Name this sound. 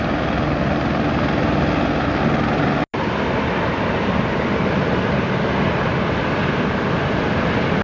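ocean surf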